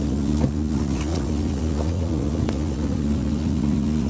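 Subaru Forester's flat-four engine pulling steadily under load as the car climbs a steep slope, with a couple of sharp knocks as it goes over rocks.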